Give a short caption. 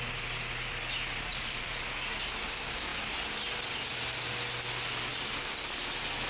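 Birds chirping now and then over a steady wash of outdoor noise with a low hum.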